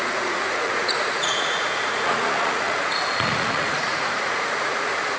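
Steady noisy hiss of a large gym hall, with a basketball bouncing once on the hardwood court about three seconds in and a few short high squeaks; the sound cuts off abruptly near the end.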